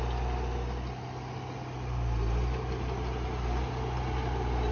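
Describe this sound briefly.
Komatsu D31 bulldozer's diesel engine running under varying load.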